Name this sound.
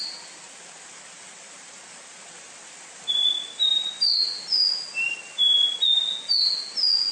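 seedeater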